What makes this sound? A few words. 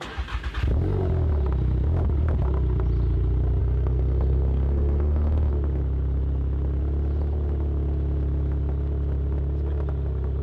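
car engine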